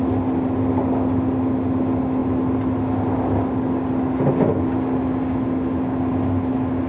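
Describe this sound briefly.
Interior ride noise of a DB ICE3 high-speed train running at speed: a steady rolling rumble under a constant hum.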